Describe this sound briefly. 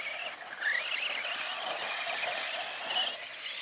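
Electric RC trucks (a Traxxas Slash 4x4 and an Associated RC10T4.1) racing on dirt: the high whine of their motors repeatedly rises and falls as they accelerate and slow.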